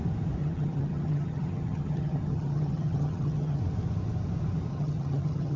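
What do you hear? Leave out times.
Steady low rumble of jet airliner cabin noise: engine and airflow drone heard from inside the cabin.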